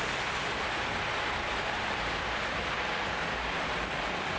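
Lionel O gauge model trains running on three-rail track, making a steady, even rushing noise of wheels and motors.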